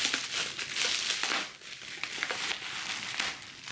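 Bubble wrap crinkling and rustling in the hands as it is unwrapped, with many short crackles.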